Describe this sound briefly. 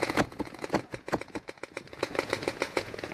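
Paintball markers firing during a game: many sharp pops, scattered and sometimes in quick strings.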